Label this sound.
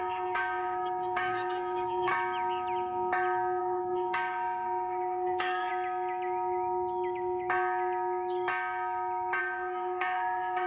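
bells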